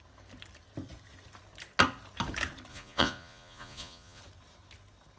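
A wooden spoon stirring chunks of meat and snails through a thick, reduced sauce in an enamelled pot, with several sharp knocks of the spoon against the pot, the loudest about two seconds in.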